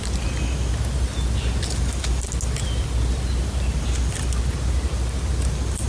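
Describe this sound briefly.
Outdoor ambience: scattered light clicks and rustles over a low steady rumble, with a few faint short high chirps.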